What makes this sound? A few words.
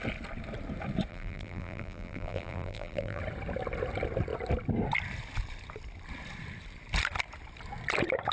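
water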